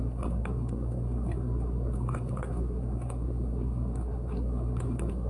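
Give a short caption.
Baby squirrel suckling from a feeding syringe.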